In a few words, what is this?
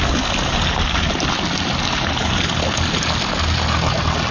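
motor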